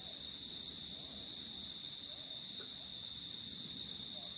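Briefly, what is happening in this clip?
Night insects in dense vegetation giving a loud, steady, high-pitched drone that never pauses.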